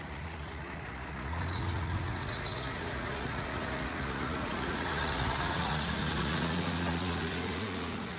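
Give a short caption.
1942 Diamond T 980 wrecker's Hercules six-cylinder diesel engine pulling away under load, its pitch climbing and dropping as it runs up through the gears.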